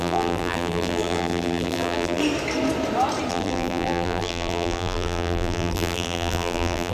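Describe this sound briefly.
Sharp, irregular smacks of badminton rackets hitting shuttlecocks, echoing in a large sports hall, over a steady background of players' chatter.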